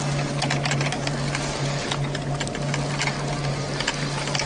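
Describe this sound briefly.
Fishing reel clicking irregularly while a bass is fought on a hard-bent rod, over a steady low hum.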